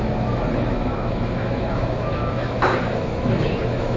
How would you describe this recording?
In the restaurant, Traffic Sound